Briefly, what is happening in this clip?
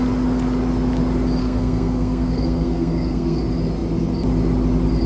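A steady low drone of several held tones.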